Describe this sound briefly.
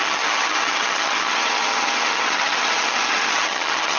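Case 580 Super L backhoe's diesel engine running steadily while the machine digs a trench.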